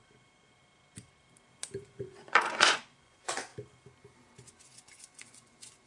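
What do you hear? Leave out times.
Handling noises of fly-tying at the vise: scattered small clicks and rustles as thread, floss and tools are worked.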